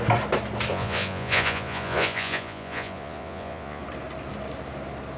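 Plastic tubing and fittings of a reverse osmosis filter kit rattling and clicking as they are handled, a quick run of light clicks over the first three seconds, then only a few faint ticks. A steady low hum runs underneath.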